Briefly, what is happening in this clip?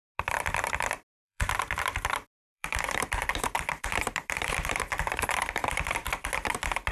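Fast typing on a Newmen GM326 75% mechanical keyboard with Jixian red switches and thick XDA PBT keycaps: a rapid, continuous patter of keystrokes.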